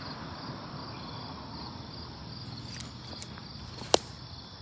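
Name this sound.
insects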